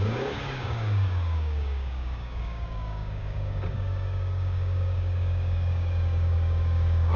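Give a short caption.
Mitsubishi Lancer Evolution VIII's turbocharged 4G63 four-cylinder engine idling steadily, freshly started after an oil cooler replacement.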